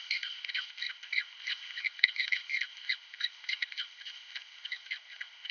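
Penguins calling: a fast, uneven run of short, high chirps, about five a second.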